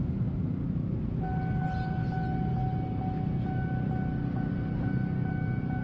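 Railway level-crossing warning alarm sounding, a steady ringing tone with short regular breaks, starting about one and a half seconds in. Under it, the running engines of motorcycles and auto-rickshaws crossing the tracks. The alarm is the signal that a train is approaching and the barrier is about to close.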